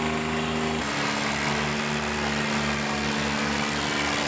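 Diesel engines of two farm tractors, an Indo Farm 3055 DI and a New Holland 3630, running hard at full throttle as they pull against each other in a tug-of-war. The steady engine note shifts to a new pitch about a second in.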